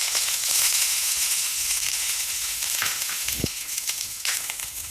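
Chopped onions sizzling in hot oil in a kadhai, just dropped in, with scattered crackles and pops; the sizzle slowly eases off.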